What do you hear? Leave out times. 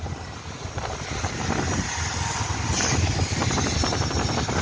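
Motorbike engine running while riding, with wind rushing over the microphone.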